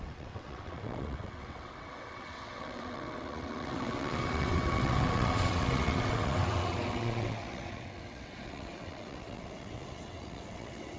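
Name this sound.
freight train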